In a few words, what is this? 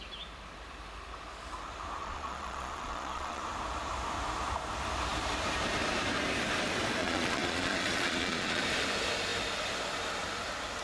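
diesel locomotive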